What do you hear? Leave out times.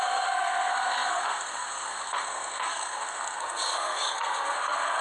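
Gauge 1 model Köf II shunting locomotive pulling away with two wagons: its running sound climbs steadily in pitch as it picks up speed, with a string of sharp clicks from the wheels on the track early on, and fades as it leaves.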